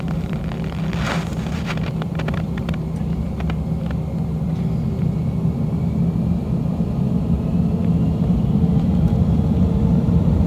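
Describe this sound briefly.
Airbus A321 jet engines heard from inside the cabin at taxi.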